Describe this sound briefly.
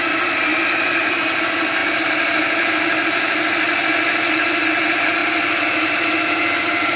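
Ninja Professional Plus Kitchen System blender motor running steadily with an even whine while mixing chocolate chip cookie dough.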